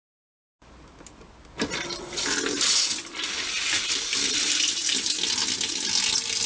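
Water from a chrome two-handle faucet on a newly plumbed line starts about a second in. It spits and sputters unevenly at first, typical of air being pushed out of the new lines, then settles into a steady running stream.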